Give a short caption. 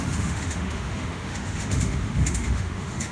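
Hummingbirds chittering around the feeders.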